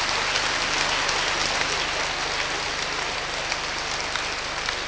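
Audience applauding steadily, easing slightly toward the end.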